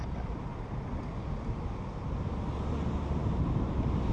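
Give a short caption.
Motorcycle engine running as the bike rides off and gathers speed.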